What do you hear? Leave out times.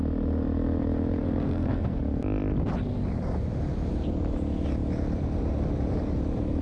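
Suzuki DR-Z400 supermoto's single-cylinder four-stroke engine pulling away and riding along a road. The revs climb and drop back again and again as it shifts up through the gears.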